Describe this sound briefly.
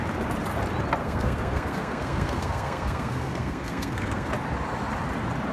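Kick scooter wheels rolling over a wooden plank deck, a steady rumbling clatter of many small clicks.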